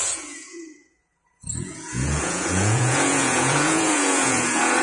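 Maruti Suzuki Alto's three-cylinder petrol engine running again once its ECU power supply was restored. It cuts out briefly about a second in, then comes back with its pitch rising and bending before it holds steady.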